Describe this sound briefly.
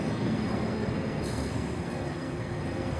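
Street traffic on a busy city avenue.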